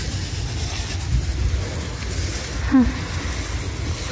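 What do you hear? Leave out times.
Water spraying from a garden hose onto a tiled floor.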